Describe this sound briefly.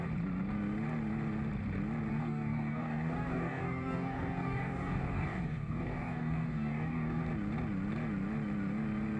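Wingless sprint car engine heard from an onboard camera while racing on a dirt oval, the revs rising and falling again and again through the corners.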